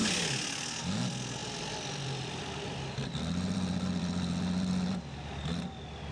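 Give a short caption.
Light super stock pulling tractor's engine running flat out at high, steady revs during a pull.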